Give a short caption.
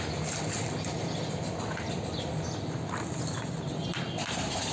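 Scattered sharp clacks of plastic toy vehicles and small hard white lumps knocking on a concrete floor over steady background noise.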